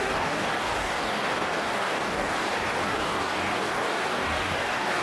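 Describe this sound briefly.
Steady rushing of river water, an even noise that does not change, with a faint low hum coming and going underneath.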